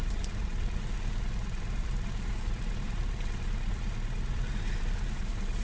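Steady low rumble of a 4-tonne truck's engine heard inside the cab, with a couple of faint ticks just after the start.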